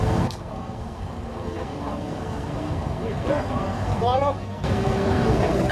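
Outdoor ambience: a steady low hum with a few short voices calling out across the field, loudest near the middle.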